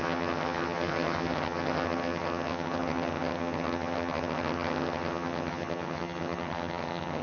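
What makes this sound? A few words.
ambient noise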